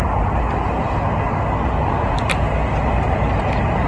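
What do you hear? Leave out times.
Steady low rumble of a freight train still some way off and approaching.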